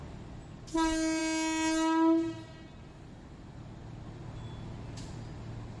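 Electric commuter train's horn sounding one steady blast about a second and a half long, over the low steady hum and rumble of the train at the platform.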